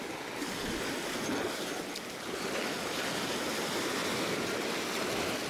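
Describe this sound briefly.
Sea water washing around shoreline rocks: a steady rushing of small waves.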